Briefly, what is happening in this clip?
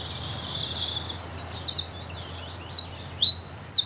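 Songbirds chirping and warbling in quick high notes, ending in a fast trill of about nine notes.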